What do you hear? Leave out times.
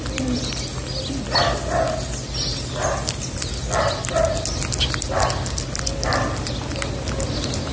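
Tabby cat eating wet cat food from a dish close to the microphone.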